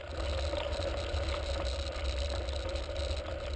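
Mountain bike riding over a rough track: low wind rumble on the microphone, a steady hum and small scattered rattles and clicks from the bike.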